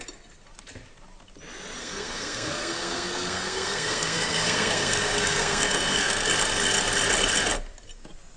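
Ryobi cordless drill driving a piston ring filer's cutting wheel, grinding the end of an LS1 piston ring to open its gap to just over 18 thou. After a few light clicks it spins up about one and a half seconds in, runs steadily with a rough grinding note, and stops suddenly near the end.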